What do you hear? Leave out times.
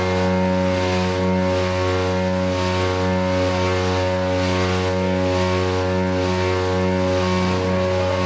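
A live electric bass and drum kit playing loud, with the bass holding a heavy, distorted drone over cymbals and drums.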